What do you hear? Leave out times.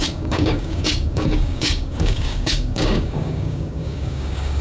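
A cloth bandana rustling as it is handled and folded flat on a table.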